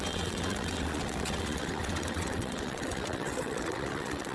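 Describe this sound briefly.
Steady road and engine noise heard from inside a moving bus with its side window open.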